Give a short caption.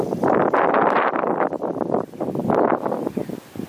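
Wind gusting over the microphone in loud, uneven buffets with short lulls.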